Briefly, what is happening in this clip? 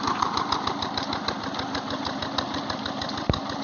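JD 25 hp Chinese 1115 single-cylinder diesel engine running steadily under load, belt-driving an irrigation water pump, with a fast, even firing beat.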